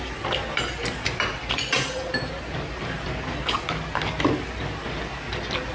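Eating sounds: a metal fork and spoon clinking and scraping in plastic food containers, with chewing and mouth sounds from biting into grilled chicken. The clicks come at irregular moments, a dozen or so.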